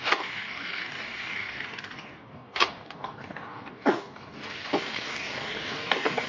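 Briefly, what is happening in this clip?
A series of sharp clicks and knocks, about a dozen at irregular intervals, over a steady rushing hiss.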